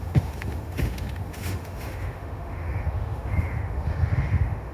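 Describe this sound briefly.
A crow cawing.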